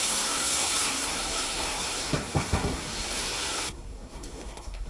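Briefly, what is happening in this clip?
Horse-driven sawmill machinery running with a steady mechanical hiss and rattle.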